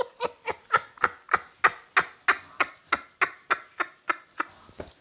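A man laughing hard in a long run of short, breathy laugh pulses, about three or four a second, growing weaker near the end.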